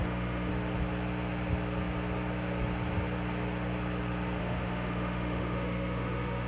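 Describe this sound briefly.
A steady low hum made of several constant tones, with a few faint ticks here and there.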